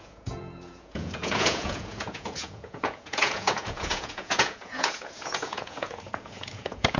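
Paper takeaway bags rustling and crinkling irregularly as they are carried and handled.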